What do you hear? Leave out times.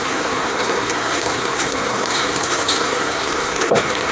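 Gram-flour-battered pumpkin-flower fritters sizzling and crackling in oil on a flat tawa.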